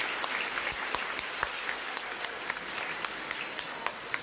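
Audience applauding: many hands clapping at once, thinning slightly toward the end.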